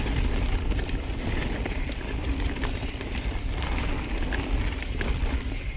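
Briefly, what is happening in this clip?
Mountain bike riding fast down a dirt trail: tyres rolling over the dirt, with frequent small clicks and knocks of the bike rattling over bumps, over a constant rumble of wind on the microphone.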